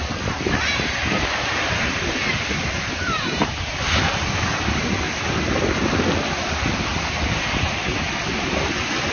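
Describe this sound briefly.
Sea waves breaking and washing up a sandy, pebbly beach.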